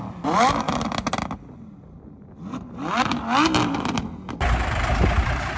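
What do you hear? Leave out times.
A small mini truck's engine running as it drives over a collapsed metal tent frame, with the frame scraping and clattering under its wheels. People's voices follow later.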